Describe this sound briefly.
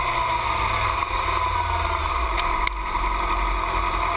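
A 2008 Yamaha R6's inline-four engine at low revs under heavy wind rush on the microphone.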